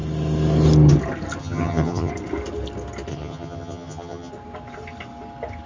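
Hot water running from a faucet into a stainless steel sink over a steady hum; both stop about a second in, leaving faint clicks and knocks.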